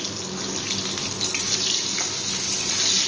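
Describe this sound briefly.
Eggplant pieces frying in hot mustard oil in a kadai: a steady sizzle with scattered crackles.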